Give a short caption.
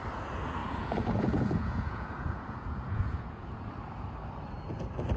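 Road traffic at a grade crossing.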